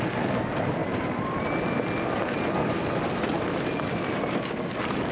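A 36-volt EZ-GO electric golf cart on its new PDS drive, rolling over gravel: a steady noise of tyres on stones and wind on the microphone, with scattered small clicks and a faint whine that rises and falls.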